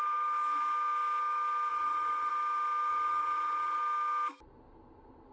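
Benchtop belt sander running with a steady high whine, which cuts off suddenly about two-thirds of the way through, leaving faint room noise.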